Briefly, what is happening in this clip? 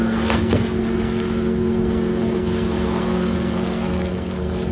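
A boat motor runs with a steady hum of several unchanging tones. A couple of light clicks sound.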